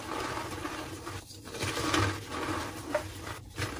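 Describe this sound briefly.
Blocks of gym chalk crushed and crumbled by hand: continuous dry, powdery crunching, with sharper cracks as pieces snap apart.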